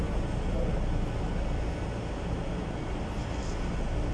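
Mercedes-Benz O345 city bus running, a steady low diesel rumble mixed with road noise, easing slightly about halfway through.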